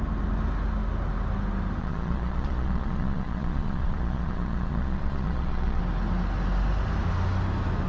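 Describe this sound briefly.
A heavy engine running steadily.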